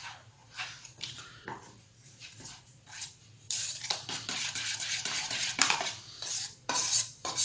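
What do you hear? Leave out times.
A metal spoon stirring and scraping around a stainless steel bowl, mixing hot cream into chocolate to melt it into ganache.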